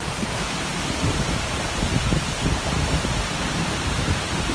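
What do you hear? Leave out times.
A waterfall's steady rush of falling water, an even hiss-like roar that starts abruptly a moment in.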